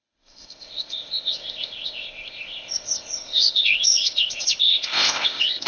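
Birds chirping and twittering in a quick, busy run of short calls over a steady background hiss, starting after a brief silence. In the last second a louder rustling noise comes in.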